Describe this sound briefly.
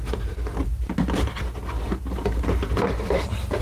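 Hands unpacking a cardboard board-game box.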